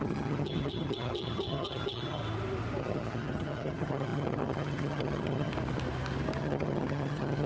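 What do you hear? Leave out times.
Wind rushing over a moving microphone with motorcycle engines running steadily underneath as they pace a runner.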